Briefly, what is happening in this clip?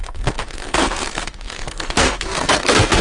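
Doll packaging being handled as the doll pieces are pulled free: a loud, busy run of sharp cracks and crinkling.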